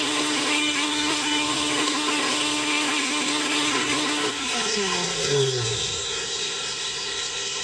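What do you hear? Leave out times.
Shop vac's 1.5-horsepower electric motor, its bushing freshly cleaned and oiled with 3-in-1 oil, running at full speed with a steady whine.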